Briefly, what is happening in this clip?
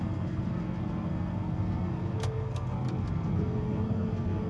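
A tractor's engine running steadily, heard from inside its cab as a constant drone.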